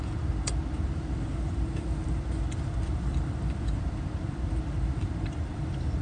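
Steady low rumble of a car's idling engine heard from inside the cabin. A few faint crisp crunches of chewing fried chicken sit on top of it; the sharpest comes about a second in, just after a bite.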